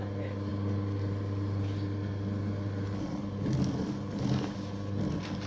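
Electric mochi maker running while it kneads steamed glutinous rice: a steady motor hum. A little past halfway it turns uneven, with irregular low thuds and rumbling from the dough turning in the bowl.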